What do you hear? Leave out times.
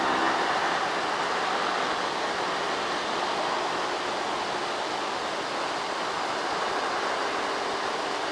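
Road traffic on an uphill road: loaded light diesel dump trucks labouring up the incline with motorcycles passing, heard as a steady rush of engine and tyre noise.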